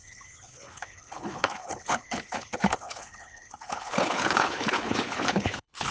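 A crab being shaken from a mesh net trap into a plastic bucket: a string of sharp knocks and rattles against the plastic, then a denser rustling scrape about four seconds in as the bucket is handled.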